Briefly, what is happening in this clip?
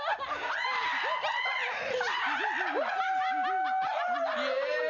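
Several people laughing and squealing with excitement, many voices overlapping.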